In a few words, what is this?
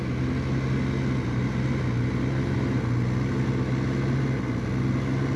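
backhoe loader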